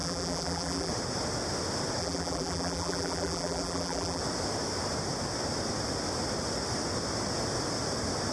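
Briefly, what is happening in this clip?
Water pouring over a tiered river weir and churning in the whitewater below it: a steady, even rushing.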